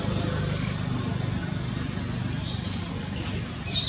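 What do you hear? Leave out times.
Small birds chirping outdoors.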